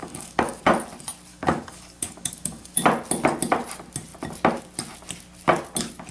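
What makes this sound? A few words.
fork and bowl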